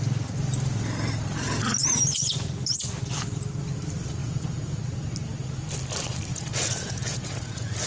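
Long-tailed macaque screaming: two high-pitched squealing calls about one and a half seconds in, the second a second later and shorter. A steady low hum runs underneath.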